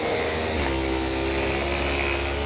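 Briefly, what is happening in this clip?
Goblin upright vacuum cleaner running on carpet with its head set to high pile, a steady motor hum with a thin high whine, its pitch dipping and rising again as it is worked back and forth.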